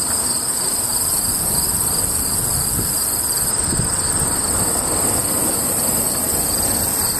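Steady rushing wind buffeting the microphone, with a continuous high-pitched trilling of insects above it.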